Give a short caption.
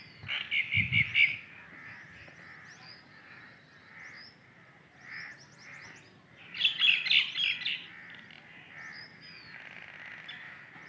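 Birds calling in the open: a steady background of small chirps, broken by several louder bursts of quickly repeated calls. A few low thumps fall in between.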